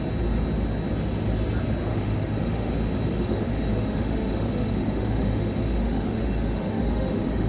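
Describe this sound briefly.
Steady jet-engine noise from airliners on the apron, with a thin, steady high whine over it, as an Airbus A320-family jet is pushed back from the gate.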